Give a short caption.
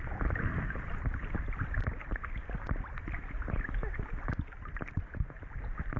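Water sloshing and splashing right at a camera strapped to the back of a swimming Labrador–Maremma sheepdog cross as it paddles through a creek: a constant irregular patter of small splashes.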